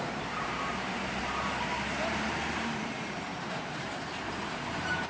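Heavy trucks driving past on a road, a loud, steady rush of engine and road noise with no pause.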